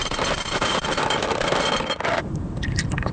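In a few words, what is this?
chocolate balls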